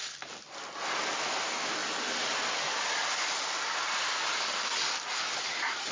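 Cardboard packing scraping against the inside of a cardboard box, with plastic wrapping rustling, as a boxed upright vacuum cleaner is slid out. A steady scraping rush starts about a second in and turns more uneven near the end.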